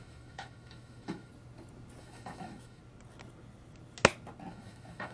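A few light, scattered clicks and taps from kitchen items being handled while turkey is seasoned in foil pans, with one sharp click a little before the end, over a faint steady hum.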